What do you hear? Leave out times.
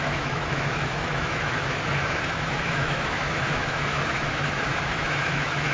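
Model freight train rolling along its track.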